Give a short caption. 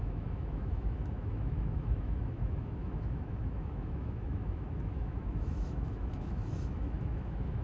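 Steady low rumble of a car cruising on a highway, tyre and engine noise heard from inside the cabin.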